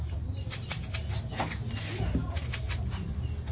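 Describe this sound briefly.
A knife peeling the skin off a jicama (singkamas).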